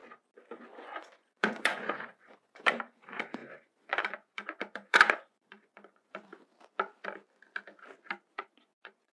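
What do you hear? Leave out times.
Knife tip scraping and picking at the plastic around holes in a plastic bucket's bottom: irregular scrapes and clicks. It is trimming off the melted plastic burrs left where the holes were burned through with a red-hot wire.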